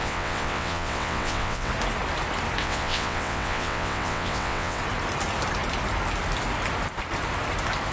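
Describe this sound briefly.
Steady rain falling: an even hiss of rain, with many sharp ticks of single drops landing throughout.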